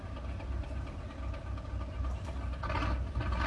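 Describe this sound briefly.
Nissan V10 diesel engine of a fishing boat running steadily through its tall open exhaust stack, a low rumble.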